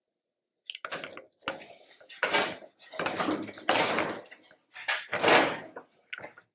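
Floor jack and car body metal scraping and clunking in a run of short, irregular bursts as the jack under the body is worked.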